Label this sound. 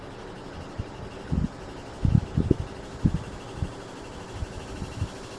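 room noise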